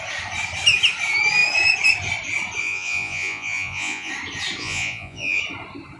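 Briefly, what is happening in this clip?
Young junglefowl calling: a run of short, high, falling chirps.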